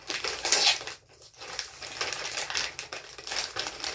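Plastic courier mailer bag crinkling as hands work at its sealed top trying to open it, in irregular rustles, loudest a little under a second in.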